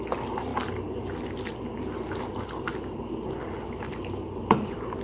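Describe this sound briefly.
Fettuccine being stirred and tossed in a creamy sauce in a frying pan: wet squelching and dripping, with a utensil now and then clicking against the pan, over a steady low hum.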